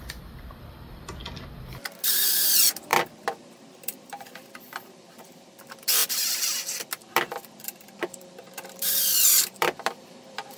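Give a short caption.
Cordless RIDGID drill driving screws into plywood.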